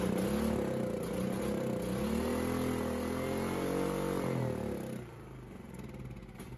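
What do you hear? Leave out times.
Briggs & Stratton Vanguard 9 hp single-cylinder OHV generator engine running on starting fluid.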